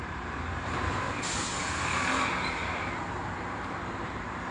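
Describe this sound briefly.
Scania Omnidekka double-decker bus driving along, heard from the upper deck.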